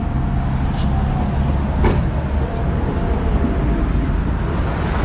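Red electric tram pulling in along the stop, a steady low rumble of its wheels on the rails with a faint, level whine over the first couple of seconds and a sharp clunk about two seconds in.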